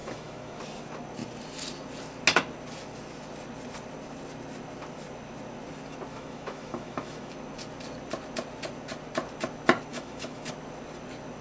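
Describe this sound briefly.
Kitchen knife chopping shiso leaves on a wooden cutting board: sharp taps of the blade on the board, coming in quick irregular runs, with a few louder knocks.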